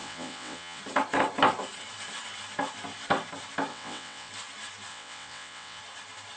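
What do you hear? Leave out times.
Swing-top glass jar of hazelnuts in alcohol being turned by hand on a countertop: the glass base scrapes and rubs on the worktop.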